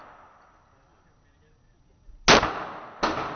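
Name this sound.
pistol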